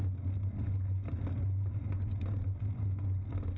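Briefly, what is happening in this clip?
Steady low rumble of riding noise from a moving bicycle, picked up by a camera mounted on the seat post: wind on the microphone and road vibration from the tyres on asphalt, unchanging throughout.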